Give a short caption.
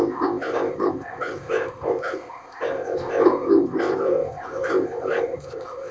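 Dogs barking almost without pause in a shelter kennel, with many sharp close clicks and crunches as a dog eats dry kibble from a metal tray.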